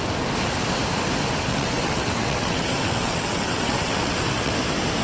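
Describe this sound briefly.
Whitewater rapids rushing steadily over boulders and around fallen logs, a loud, unbroken sound of river water.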